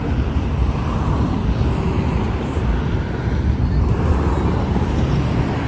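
Steady low rumble of wind buffeting the microphone over an outdoor field, with faint distant voices of players.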